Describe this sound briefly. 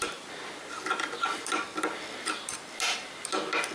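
Irregular metallic clicks and taps from an open-end wrench on the saddle's adjusting screws of a homemade lathe, which set how tightly the saddle runs on its rails.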